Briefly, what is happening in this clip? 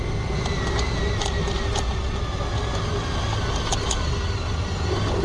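Honda ST1300 Pan European motorcycle being ridden, its V4 engine running under a steady heavy low rumble.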